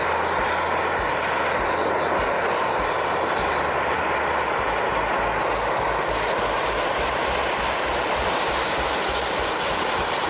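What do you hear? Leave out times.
Propane weed-burning torch burning at full flame with a steady, loud rush as it is played over a pine plank to scorch its surface.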